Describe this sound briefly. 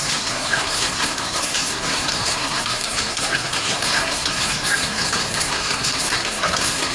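Line-shaft-driven New Haven lathe being started by shifting its flat belt onto the cone pulley.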